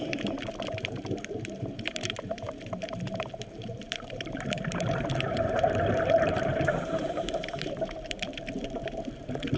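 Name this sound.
scuba bubbles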